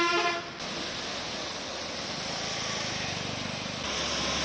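A vehicle horn honks once, briefly, at the start over the steady rush of water and traffic on a flooded street. About four seconds in, the sound grows louder as an SUV drives through the floodwater, its engine humming under the splashing.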